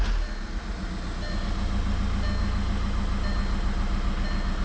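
Car starter cranking the engine steadily, with a rhythmic throb of about six or seven pulses a second, without the engine catching. A door-open warning chime repeats about once a second over it.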